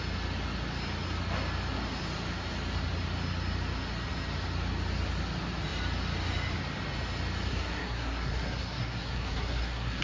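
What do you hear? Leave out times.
Steady low background rumble of machinery, even throughout, with a couple of faint clicks.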